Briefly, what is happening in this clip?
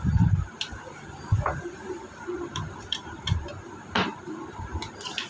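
Irregular small clicks and taps as a knife blade pries battery cells out of a hanging weight scale's plastic battery compartment.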